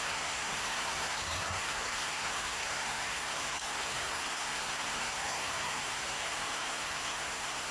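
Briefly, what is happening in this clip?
TIG welding arc on a pipe joint from a Unimig Razor 200 AC/DC TIG welder, giving a steady, even hiss.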